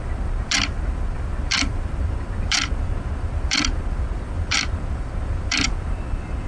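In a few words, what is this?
ticking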